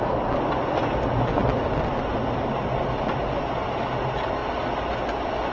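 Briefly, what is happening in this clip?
Steady road and engine noise inside a moving car, picked up by a dashcam microphone.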